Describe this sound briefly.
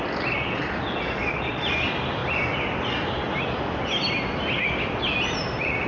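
Wild songbirds chirping, many short high notes in quick succession, over a steady background hiss of outdoor noise.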